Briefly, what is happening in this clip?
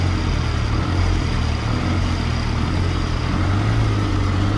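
Freshly overhauled air-cooled VMZ T-28 tractor diesel engine running steadily at idle, just after a major rebuild.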